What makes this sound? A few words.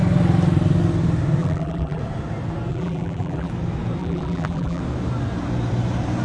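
traffic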